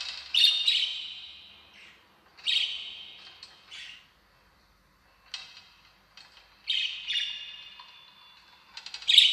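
Bird calls: harsh, high chirping calls that come in about six separate bursts a second or two apart. The loudest bursts come about half a second in and near the end.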